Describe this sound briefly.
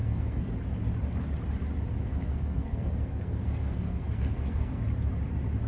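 Steady low rumble of a boat's engine, with wind buffeting the microphone.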